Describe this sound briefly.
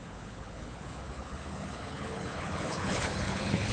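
Orion VII city bus pulling away through a turn and passing close by.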